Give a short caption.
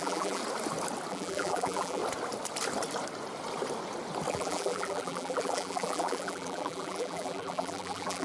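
Shallow stream water running steadily over the bed, with a few brief sharper sounds.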